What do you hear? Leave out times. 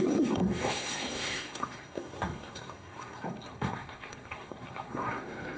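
Engine coolant draining from a car's radiator drain plug into a drain pan: a thin steady stream splashing into the pooled fluid.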